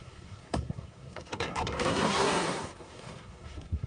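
Knocks against a sailing canoe's hull, then a loud rough scrape lasting about a second as the canoe runs onto the gravel shore.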